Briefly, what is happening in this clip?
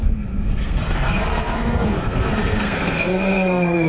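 Peugeot 208 R2 rally car's naturally aspirated four-cylinder engine revving hard over several passes, its pitch climbing and dropping again and again through gear changes and lifts. Loose gravel and tyre noise as the car slides through the corners.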